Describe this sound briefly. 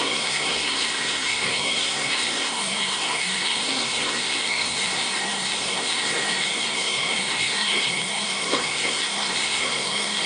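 Small DeWalt die grinder spinning a blue polishing buff against the aluminium combustion chamber of a cylinder head, with a steady high whine and a rubbing hiss as the chamber is polished to a high shine.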